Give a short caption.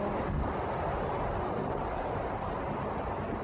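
Lamborghini Huracán's V10 engine heard from inside the cabin.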